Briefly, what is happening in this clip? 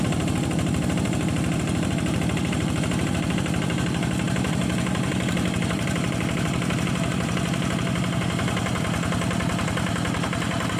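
Yanmar single-cylinder diesel engine of a G1000 two-wheel hand tractor running steadily while it ploughs soft, wet paddy soil.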